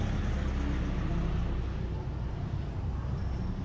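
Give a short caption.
Street traffic.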